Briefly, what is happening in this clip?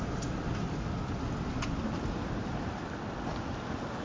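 Car driving slowly, heard from inside the cabin: a steady engine hum with tyre and road noise.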